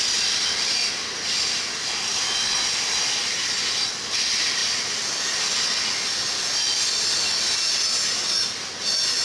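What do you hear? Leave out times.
Double-stack intermodal train cars rolling downgrade around a curve, their wheels giving a steady high squeal and hiss against the rails.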